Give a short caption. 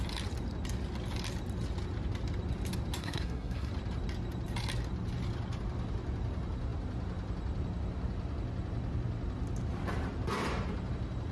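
Steady low drone of the ferry's engines.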